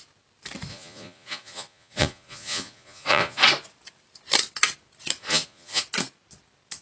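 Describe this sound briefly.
Tarot cards being shuffled by hand and dealt onto a wooden table: irregular clicks and snaps of card stock, a few of them sharper and louder.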